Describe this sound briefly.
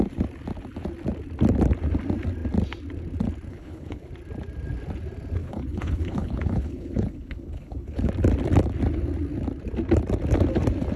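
Mountain bike riding fast down a dirt trail: tyres rolling over dirt and the bike rattling over bumps, with wind rushing on the microphone and louder stretches where the trail gets rough.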